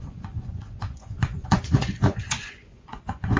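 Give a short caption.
Screwdriver and fingers working on the plastic underside of a laptop: scattered clicks, taps and light scrapes.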